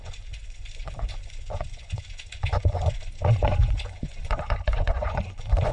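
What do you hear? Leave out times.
Underwater sound from a camera in its waterproof housing on a night spearfishing dive: a muffled low rumble of water movement, with many scattered sharp clicks and knocks.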